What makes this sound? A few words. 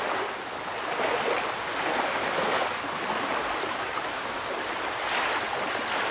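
ocean surf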